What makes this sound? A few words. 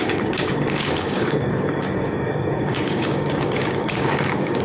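plastic wrapper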